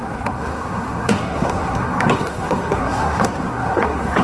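Sharp clicks and taps, four main ones about a second apart, from hands working loose the plastic floorboard and legshield trim of a Vespa GTS scooter.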